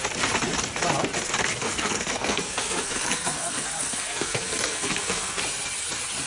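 Steady hissing and crackling site noise while wet concrete spills from an overhead concrete bucket into wooden stair formwork.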